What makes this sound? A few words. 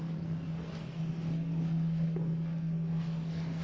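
room hum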